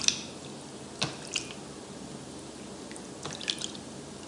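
Wet hands splashing and rubbing water over the face, rinsing off a cleansing cream: a few short clusters of splashes and drips, near the start, about a second in, and again about three and a half seconds in.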